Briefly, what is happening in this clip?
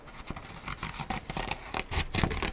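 Small scissors snipping through printed paper, cutting roughly around a flower shape: many quick, irregular snips with the sheet crinkling as it is turned.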